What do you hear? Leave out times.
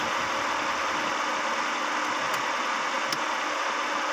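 Carbureted car engine idling steadily on a freshly cleaned carburetor while its idle is being set.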